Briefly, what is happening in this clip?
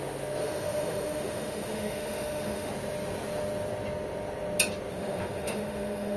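LG Intellowasher front-loading washing machine running mid-cycle.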